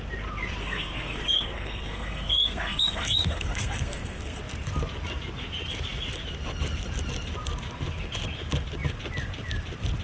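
Guinea pig chewing fresh grass blades: a run of crisp little clicks and snips. About one to three seconds in, a few short high chirps are the loudest sounds.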